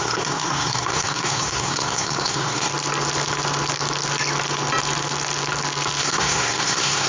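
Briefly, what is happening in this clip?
Ginger slices and spring onion sizzling in a little oil in a stainless-steel frying pan, stirred with a wooden spoon that clicks and scrapes against the pan. A steady low hum runs underneath.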